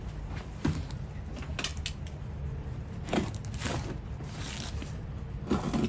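A small cardboard parcel being cut open with a knife: a couple of sharp knocks, then several rasping scrapes and tears as the packing tape and cardboard are sliced and pulled apart.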